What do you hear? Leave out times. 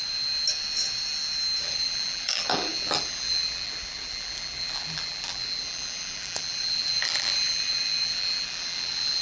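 Open hard drive's spindle motor spinning the platter with a steady high whine. Scattered short sharp clicks and a scratchy hiss are heard as a pen tip is pressed against the spinning platter.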